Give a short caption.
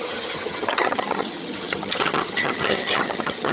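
Irregular knocks and clatter of hands-on work on a small wooden-keeled boat.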